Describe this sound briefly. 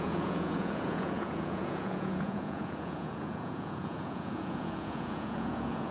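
Highway traffic passing close by: heavy diesel trucks and cars, with a continuous din of engines and tyre noise and an engine drone that rises and falls as each truck goes past.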